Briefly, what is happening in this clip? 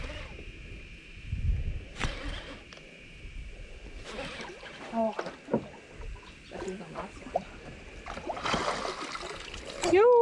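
Water splashing and scattered knocks around a small aluminium boat as a fish is landed in a net.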